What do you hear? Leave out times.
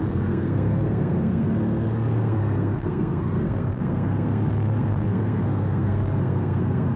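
Outboard motor of a passenger speedboat running steadily at high speed with a loud, even drone, over the rush of the churned wake.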